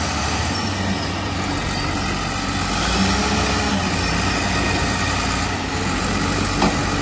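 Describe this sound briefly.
Caterpillar D5M XL crawler dozer running and travelling, its diesel engine working steadily with a few sharp clanks from the moving tracks.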